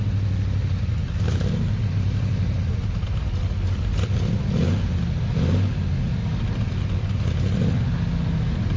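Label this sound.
car engine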